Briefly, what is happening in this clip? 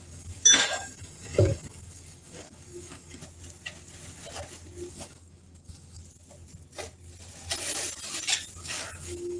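Hands tearing sticky Medjool dates open to pull out the seeds, with small scrapes and clicks and light knocks as dates drop into a plastic blender jar.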